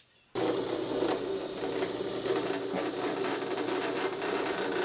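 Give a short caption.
A few quick taps of a hammer on a punch.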